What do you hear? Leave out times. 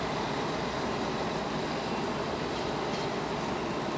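Steady low rumble and hiss of the cruise ship Balmoral's engines and ventilation as it moves through the harbour.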